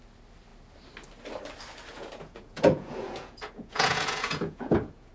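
A few knocks and steps, then a dresser drawer sliding open about four seconds in, followed by another knock.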